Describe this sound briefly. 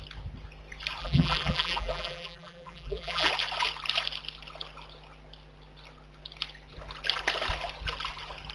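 Brown bear cub splashing and sloshing in a shallow muddy pool: short bursts of splashing.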